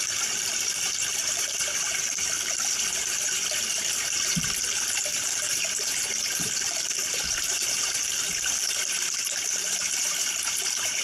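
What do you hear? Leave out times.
Steady rush of water from a waterfall and stream, a bright hiss with little bass.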